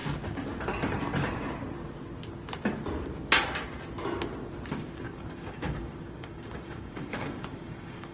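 Chinchillas chewing lupin seeds: faint, irregular dry clicks and crunches, with one sharper crack about three and a half seconds in.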